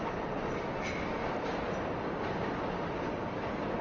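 R68 subway train running away down the tunnel: a loud, steady noise of wheels on rail, with a few clicks from the wheels and a brief faint squeal about a second in.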